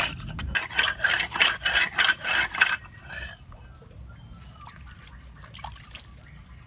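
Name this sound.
knife grinding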